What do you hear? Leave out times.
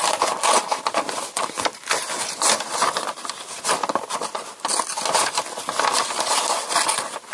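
Scissors snipping through a sheet of lined paper: many short cuts in quick succession all through, with the paper rustling and crinkling as it is handled.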